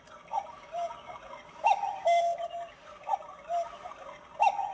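Small plastic cuckoo-clock mechanism calling "cuckoo" four times at an even pace. Each call is a click followed by a higher note and then a lower, longer note.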